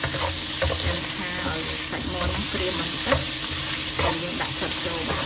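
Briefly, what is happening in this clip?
Chicken pieces and minced garlic sizzling in hot oil in a nonstick wok, stirred and scraped with a spatula, with many scattered clicks of the spatula against the pan.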